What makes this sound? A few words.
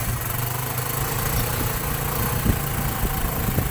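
engine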